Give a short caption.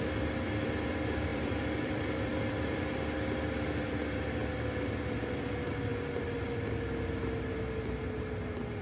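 A 2 kW Chinese diesel heater running.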